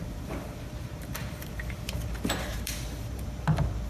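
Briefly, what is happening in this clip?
Light handling noise of tools and parts during a fuse block install: scattered small clicks and knocks.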